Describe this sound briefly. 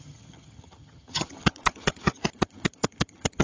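A 100-shot 'Aftershock' firework cake.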